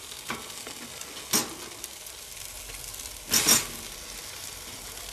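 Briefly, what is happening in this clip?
Steaks and bacon sizzling on a charcoal grill grate, a steady hiss with occasional sharp clicks of metal tongs against the grate.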